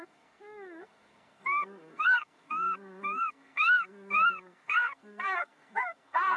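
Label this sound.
puppy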